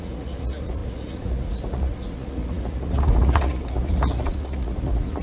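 Car driving on an asphalt road, heard from inside the cabin: a steady low rumble of tyres and engine. A cluster of louder rattles and knocks comes about halfway through.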